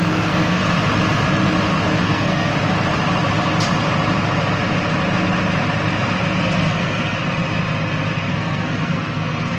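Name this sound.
leaf vacuum truck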